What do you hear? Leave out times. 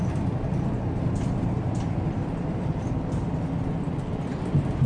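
Interior running sound of an Isuzu Erga Mio (PA-LR234J1) city bus: the four-cylinder turbo-diesel drones steadily under throttle.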